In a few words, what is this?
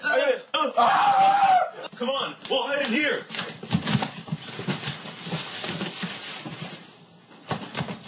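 yelling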